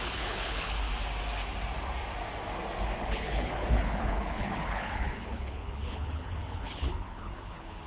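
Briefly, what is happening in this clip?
Street traffic: a vehicle passing.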